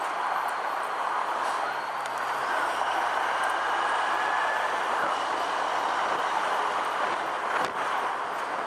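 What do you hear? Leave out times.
Steady rushing road and wind noise heard from an open-air fire engine on the move: its engine, tyres and the surrounding traffic blend into one constant roar.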